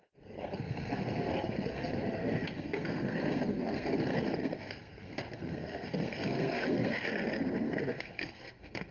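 Skateboard wheels rolling over concrete pavement with a steady rumble, broken by a few sharp clacks of the board.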